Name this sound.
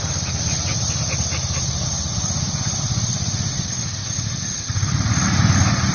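go-kart engine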